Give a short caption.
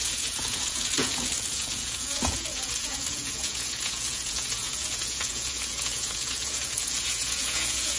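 Chicken kabab mixture sizzling steadily as it shallow-fries in a little oil in a skillet over medium heat.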